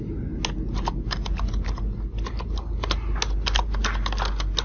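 Typing on a computer keyboard: an irregular run of key clicks as a line of code is entered, over a low steady hum.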